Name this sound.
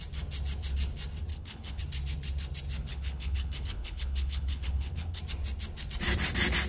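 sanding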